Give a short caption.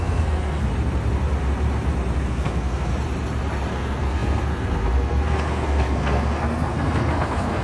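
Heavy diesel earthmoving machinery running hard, a deep engine note that swells and eases repeatedly as the machines work under load.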